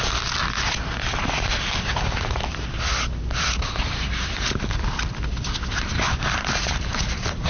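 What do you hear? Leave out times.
Fingertips rubbing and pressing the paper pages of a traveler's notebook, with stickers and washi tape crinkling and the paper rustling.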